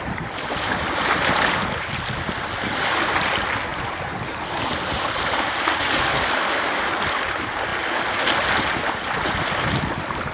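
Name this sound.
waves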